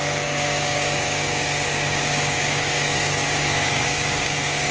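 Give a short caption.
Pressure washer running: a steady pump-motor hum under the hiss of the water jet, used to wash dirt out of an AC outdoor unit.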